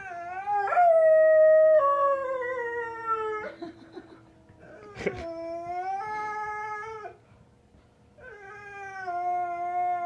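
Presa Canario howling: three long howls with short breaks between them, the first sliding down in pitch and the last holding level before dropping at the end.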